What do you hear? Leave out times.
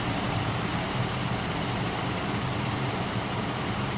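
Linear vibrating screen running: a steady low motor hum with an even rattling hiss from cashew pieces shaking across the wire mesh deck.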